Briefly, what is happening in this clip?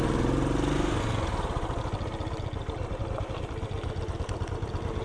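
Motorcycle engine running on the move.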